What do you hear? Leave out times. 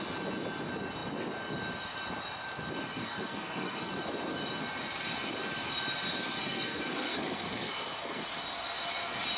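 Kansas City Southern diesel freight locomotives rumbling slowly past as the train turns through a curve, with steady high-pitched wheel squeal over the rumble.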